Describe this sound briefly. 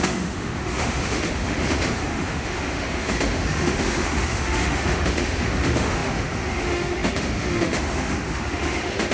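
Freight train of autorack cars rolling past: a steady rumble of steel wheels on rail, broken by repeated clicks as the wheels cross rail joints.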